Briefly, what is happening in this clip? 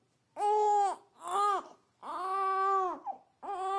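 Young baby crying while lying face-down for tummy time.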